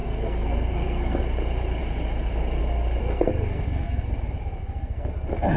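Small motor scooter engine running at low speed, a steady low drone heard from the rider's seat, its note shifting slightly about three and a half seconds in.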